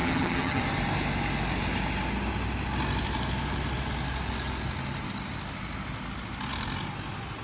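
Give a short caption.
Heavy diesel engine of earthmoving machinery running steadily, its note shifting a few times with load.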